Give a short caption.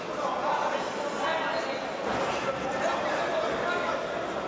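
Spectators at a boxing match shouting and calling out over one another, echoing in a large hall, with a few sharp knocks among the voices.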